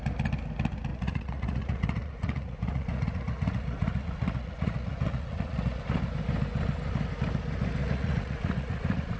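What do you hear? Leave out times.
Harley-Davidson Milwaukee-Eight V-twin engine of a Street Glide running steadily.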